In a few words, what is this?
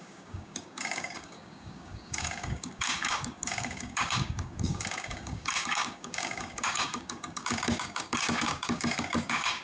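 keyboard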